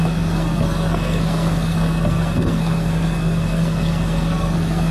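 Tow truck's engine running steadily to power the winch that is pulling a submerged ute out of the water, a constant low hum.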